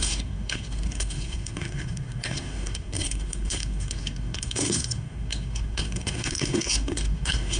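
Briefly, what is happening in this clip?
A small blade cutting and scraping into a bar of soap, repeated crackly strokes as shavings and crumbly chunks break away.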